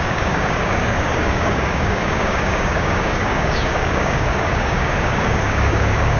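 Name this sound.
insects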